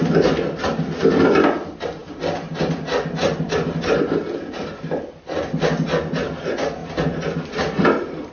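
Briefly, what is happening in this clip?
A drawknife scraping along the live edge of an oak slab in quick, repeated strokes.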